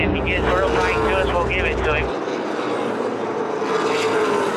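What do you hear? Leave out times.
Outlaw Late Model race cars' V8 engines running hard around an asphalt oval, a steady drone with pitch that rises and falls again and again as cars pass.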